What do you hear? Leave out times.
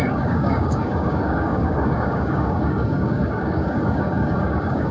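Steady road and engine noise heard from inside a vehicle moving at speed, a low, even rumble that holds at one level throughout, with a few faint clicks.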